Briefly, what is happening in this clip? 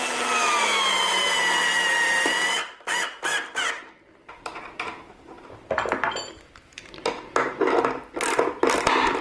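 Cordless screwdriver driving screws to fasten a fuse block.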